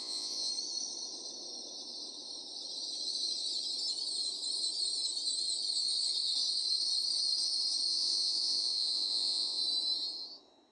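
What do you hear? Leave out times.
LNER Azuma (Class 800) train braking at the platform: a loud, high-pitched hiss of brakes and wheels over the low rumble of the train rolling.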